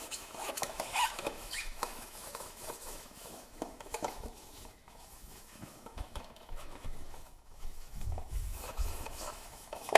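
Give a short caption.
Hands at work on a mower's carburetor: a paper towel rubbing and rustling and a plastic cup being set and shifted under the float bowl, with scattered small clicks and knocks.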